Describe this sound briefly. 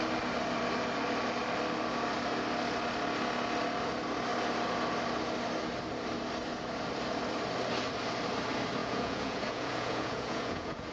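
Plasser & Theurer 08-32 Unimat 4S track tamping machine working.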